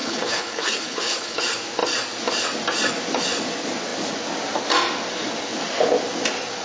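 Hand work on the wooden inner rim of a grand piano: a run of short, light clicking strokes, about two to three a second, then a single sharper knock about four and a half seconds in.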